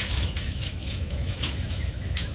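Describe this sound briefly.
Outdoor scrub ambience: scattered light crackles and rustles, as of dry leaves and twigs, over a low steady rumble.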